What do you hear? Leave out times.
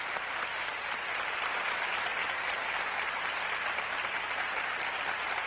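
Large theatre audience applauding steadily.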